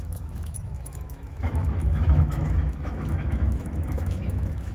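Walking noise on a handheld microphone: a low rumble of wind on the microphone that swells for about a second around two seconds in, over a run of light jingling clicks.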